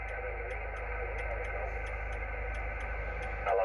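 Icom IC-706 HF transceiver receiving single-sideband on the 20-metre band: steady narrow-band static with a weak, garbled voice under it, then a stronger voice saying "hello" near the end. A faint, quick ticking runs through the static.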